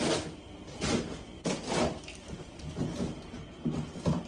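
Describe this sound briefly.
Large cardboard box holding a 26-gallon air compressor being tilted and walked across a garage floor: a string of irregular scrapes and bumps.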